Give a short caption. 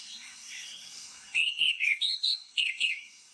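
Orange-headed thrush giving loud whistled calls.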